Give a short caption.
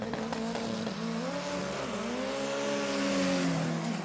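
Drag-race car engines revving hard, their pitch rising and falling, as a car does a burnout with its rear tyres spinning and squealing.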